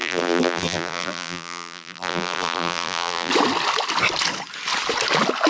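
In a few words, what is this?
fish splashing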